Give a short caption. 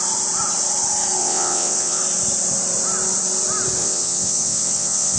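Steady high-pitched insect chorus, with scattered faint bird calls.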